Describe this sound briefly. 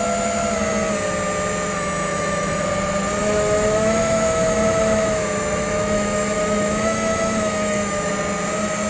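FPV quadcopter's brushless motors and propellers whining, picked up by the drone's onboard DJI Air Unit recorder.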